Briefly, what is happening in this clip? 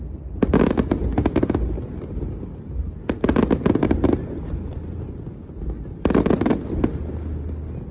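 Fireworks display.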